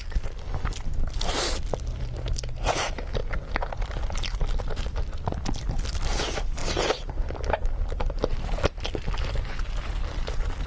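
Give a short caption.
Close-miked eating: biting into and chewing a soft purple mochi-style cake. A stream of sharp, sticky mouth clicks, with several louder bites.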